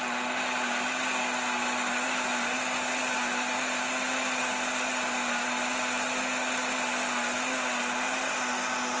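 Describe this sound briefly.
Britânia B1000 1200 W six-blade countertop blender running steadily, puréeing kiwi in water. Its motor holds a constant pitch throughout.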